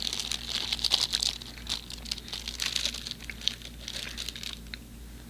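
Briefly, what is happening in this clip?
Close-miked chewing of a soft chocolate-caramel stroopwafel.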